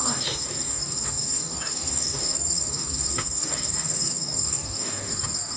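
Steady high-pitched insect chorus in tropical forest, with a few faint taps that fit footsteps on stair treads.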